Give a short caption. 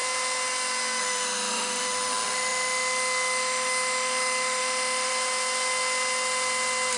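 Lathe running with a homemade eccentric chuck spinning a black walnut workpiece off-center: a steady motor whine over a hiss.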